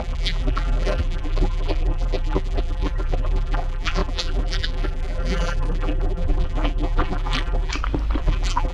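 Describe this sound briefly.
Close-miked chewing and biting of spicy braised chicken heads: frequent sharp wet clicks and crunches with no pause in the eating. A steady low electrical hum runs underneath.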